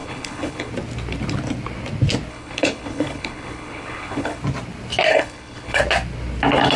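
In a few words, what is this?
makeup containers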